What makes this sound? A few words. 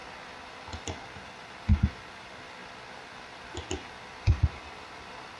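mouse click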